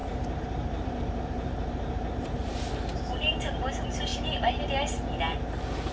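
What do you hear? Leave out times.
Hyundai Universe coach's engine idling steadily, heard inside the cabin from the driver's seat.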